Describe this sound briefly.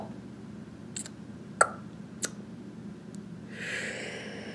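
A woman making pretend snoring sounds: four drawn-out breathy snores.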